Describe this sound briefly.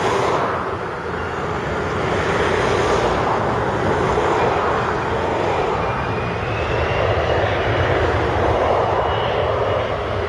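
Diesel engines of a Volvo crawler excavator and Volvo articulated dump trucks running steadily under load as the excavator digs and loads.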